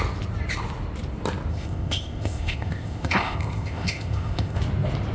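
Pickleball rally: a series of sharp pops from the paddle striking the plastic ball, with fainter clicks of the ball bouncing on the hard court between them. The two loudest hits come about a third of a second and three seconds in.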